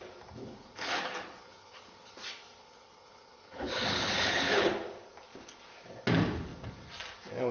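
A screw being power-driven through the 3 mm plywood wing skin into the batten strip: a steady burst of about a second about halfway in, with a few small knocks of handling around it and one sharp knock, the loudest sound, a little later.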